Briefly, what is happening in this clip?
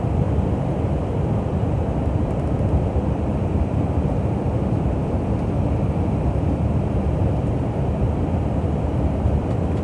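Steady cabin noise of an airliner on its approach to landing: an even low rumble of engines and rushing air, heard from inside the cabin.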